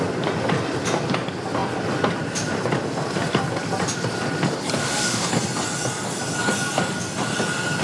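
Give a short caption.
GWR Manor-class 4-6-0 steam locomotive No. 7820 Dinmore Manor hauling a goods train slowly past.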